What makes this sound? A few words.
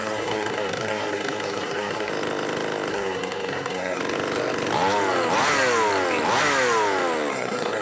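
chainsaw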